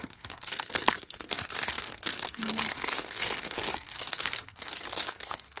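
Clear plastic packaging crinkling and rustling in the hands as it is pulled off a new bag strap, with many sharp crackles throughout.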